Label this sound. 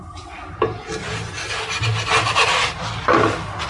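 spatula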